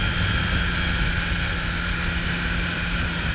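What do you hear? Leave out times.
Kawasaki Zephyr 750's air-cooled inline-four engine running on the move, heard from the rider's seat with wind rushing over the microphone.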